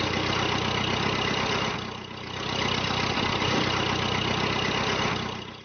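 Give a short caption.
Small electric motor and gears of a miniature DIY tractor running with a steady high buzz, in two long runs.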